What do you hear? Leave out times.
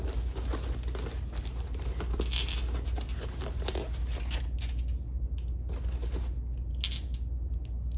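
Plastic and foam packing wrap crinkling and tearing as small wrapped crystal carvings are unwrapped by hand.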